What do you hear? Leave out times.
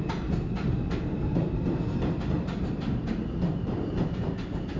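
Ten-car Bombardier R142 subway train pulling out of the station.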